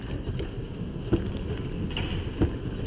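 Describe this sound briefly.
Electric bumper car running across the rink floor with a steady low rumble, broken by a few sharp knocks.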